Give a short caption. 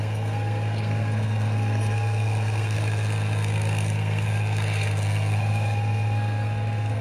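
New Idea 702's supercharged V-6 engine running steadily at speed, with a high whine over the engine note.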